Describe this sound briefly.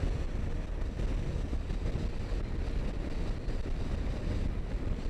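Wind buffeting the microphone on a moving motorcycle at road speed: a loud, steady low rumble, with the bike's engine running evenly underneath.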